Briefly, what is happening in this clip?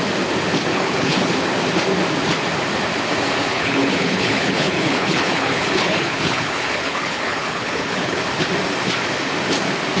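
Railway coaches rolling past over pointwork, their wheels clicking over rail joints.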